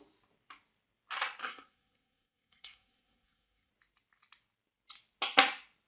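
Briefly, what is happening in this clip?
Scattered small clicks and scrapes of a plastic lamp holder and its wires being handled while a cable conductor is fitted into the holder's terminal and the terminal screw is tightened with a screwdriver.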